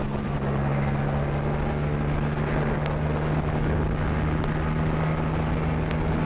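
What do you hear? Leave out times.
Yamaha MT-07's parallel-twin engine running steadily at cruising revs on the road.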